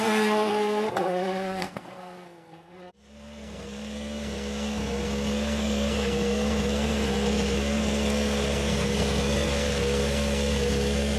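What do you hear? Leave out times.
Citroën World Rally Car's 1.6-litre turbocharged four-cylinder engine at full throttle on a tarmac stage, revs climbing and dropping with each gear change as the car passes by again and again.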